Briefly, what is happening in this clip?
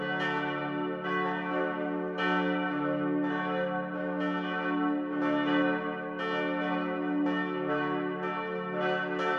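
Church bells pealing, struck over and over so that their long ringing tones overlap into a continuous hum.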